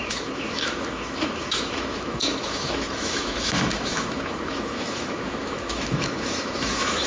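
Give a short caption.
Close-up eating sounds of two people eating chicken curry and rice with their hands: chewing and mouth smacks in an irregular run of short, sharp clicks, with fingers working food on a plastic plate.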